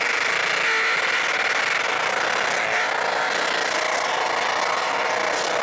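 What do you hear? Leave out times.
Holden Commodore doing a burnout with its accelerator stuck on: the engine is held at high revs and the tyres spin with a steady screech.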